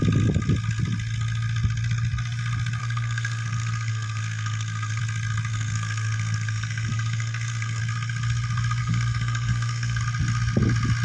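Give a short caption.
Mahindra 575 tractor's diesel engine running steadily under load as it pulls a 7-foot Shaktiman rotavator through the soil. The engine keeps an even drone without straining, taking the load easily.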